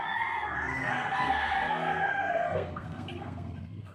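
A rooster crowing: one long drawn-out call that falls in pitch and fades out about three seconds in.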